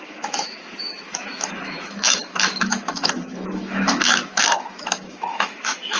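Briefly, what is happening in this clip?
Clicks of a computer mouse and keyboard.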